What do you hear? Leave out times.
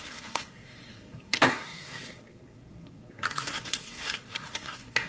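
Thin aluminium foil pie pan crinkling, with a knife scraping and clicking against it as a slice of cheesecake is cut and lifted out: irregular crackles and clicks.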